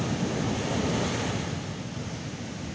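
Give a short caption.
Atlantic surf breaking and washing up over a sandy beach, swelling and easing off and swelling again.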